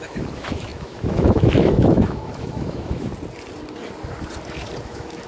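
Wind buffeting the phone's microphone, a low rumbling noise that swells into a stronger gust about one and a half seconds in.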